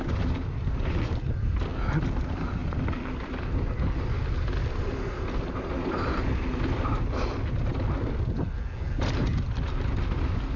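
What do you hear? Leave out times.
Wind rushing over the microphone as a GT Fury downhill mountain bike runs fast down a dirt jump trail. The tyres roll on packed dirt and gravel, and the bike rattles, with sharper knocks over bumps and landings.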